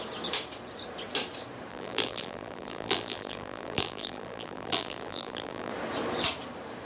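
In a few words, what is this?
hands tapping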